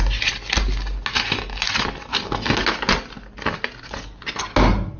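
Paper and thin cardboard rustling and crinkling as Pokémon card inserts are handled and a folded paper card checklist is unfolded. A sharp thump at the start and another shortly before the end.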